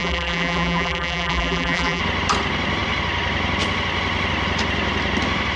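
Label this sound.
UTV engine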